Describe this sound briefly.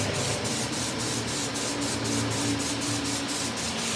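Aerosol spray-paint can hissing steadily as it sprays a silver metallic base coat onto a motorcycle wheel rim.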